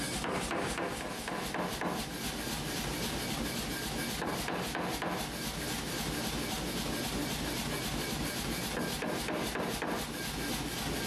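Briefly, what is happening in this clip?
Power hammer striking a red-hot steel bar between its flat dies in about five bursts of rapid blows, over steady background noise.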